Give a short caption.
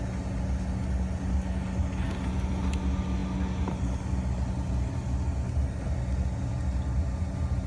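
Steady rumble and low hum of a jet airliner's engines and wheels heard from inside the cabin while the plane taxis, with no rise in power.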